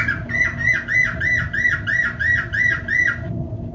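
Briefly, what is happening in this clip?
Male cockatiel singing.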